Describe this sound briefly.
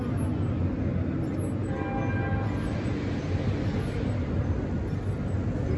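Busy exhibition-hall ambience: a steady din of crowd chatter over a low machinery hum.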